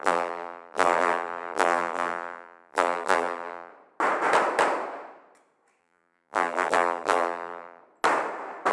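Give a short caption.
Handgun shots fired in fast strings, often two or three close together, each ringing out with a fading echo under the range's metal roof.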